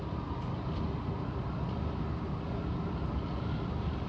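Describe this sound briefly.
Interior running noise of a Kawasaki Heavy Industries C751B electric metro train travelling at speed: a steady low rumble of wheels on rail.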